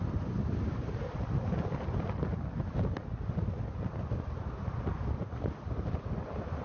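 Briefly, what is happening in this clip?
Wind buffeting the microphone in a moving car, over a steady low rumble of road noise.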